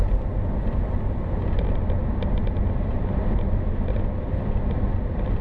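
Steady in-cabin road and engine noise from a car driving at highway speed: a continuous low rumble with tyre and wind hiss above it.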